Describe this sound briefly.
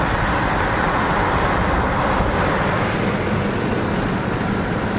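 Steady road noise of a car driving along a highway: an even rush of tyre and wind noise over a low rumble, unchanging throughout.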